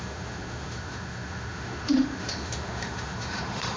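Plastic clothes hangers clicking and knocking on a rack as shirts are pushed along it, a few sparse clicks with one sharper knock about two seconds in, over quiet room tone.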